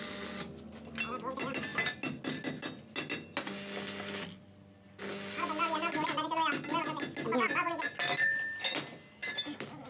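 Hand hammer striking rivets into the sheet-steel corner of a brick mold: two quick runs of light, ringing metal-on-metal strikes, several a second.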